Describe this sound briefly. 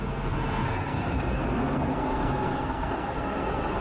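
Film battle soundtrack: a loud, steady, dense din with drawn-out wailing tones laid over it.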